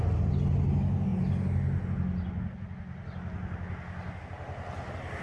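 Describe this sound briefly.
Passing road traffic.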